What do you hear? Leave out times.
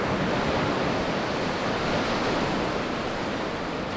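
Ocean surf washing onto a sandy beach, swelling and easing with the waves.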